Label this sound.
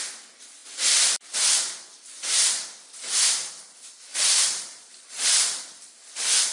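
scraping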